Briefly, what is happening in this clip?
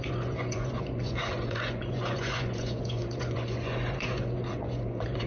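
Close-up eating sounds of a Chipotle burrito being bitten and chewed: wet, squishy chewing with scattered crackles and a few sharper crunches, over a low steady hum.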